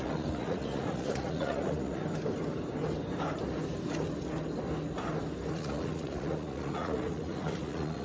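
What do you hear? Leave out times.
Non-woven dental bib making and folding machine running: a steady mechanical hum with a continuous clatter of many light clicks from its rollers and cutting and folding mechanism.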